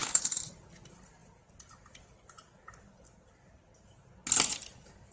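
Two short crackling scrapes of plastic, about four seconds apart, as the deflection yoke and its clamp ring are twisted and worked loose on the CRT's glass neck, with faint ticks of handling between.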